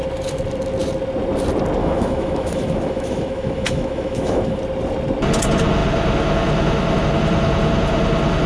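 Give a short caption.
Military vehicle's engine running steadily, with a few light metallic clicks.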